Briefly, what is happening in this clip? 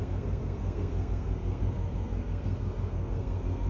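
Steady low rumble of wind buffeting the microphone high on a container ship's bridge wing, with a faint steady hum underneath.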